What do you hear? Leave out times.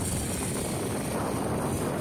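Riding a motorcycle at speed: a steady, loud rush of wind over the microphone mixed with the motorcycle's engine running.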